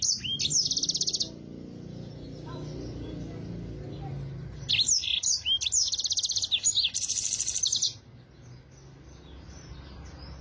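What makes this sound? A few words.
canary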